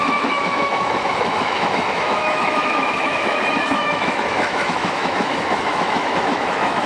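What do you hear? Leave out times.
Green-and-cream EMU suburban electric train passing close by at speed, its coaches rattling and its wheels clattering over the rails, with high wavering tones above the rumble.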